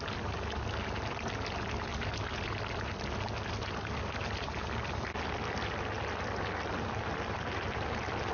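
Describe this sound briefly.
Chicken curry cooking in an earthen pot: liquid poured in and the contents sizzling and bubbling, in two louder spells, with a couple of sharp knocks.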